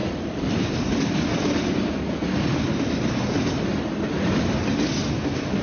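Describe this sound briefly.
Freight train of autorack cars rolling past close by.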